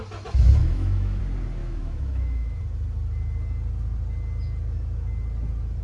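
A 1997–2000 Honda CR-V's four-cylinder engine is cranked by the starter for under a second, catches with a loud surge about half a second in, and settles into a steady idle.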